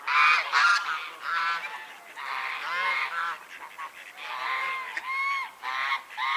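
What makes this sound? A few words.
goose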